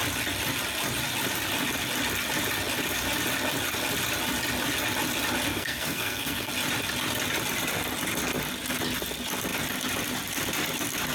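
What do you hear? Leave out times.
Homemade lever-arm and roller-chain drive rig on a bicycle running steadily, its aluminium linkages, chains and sprockets making a fast, even mechanical clatter.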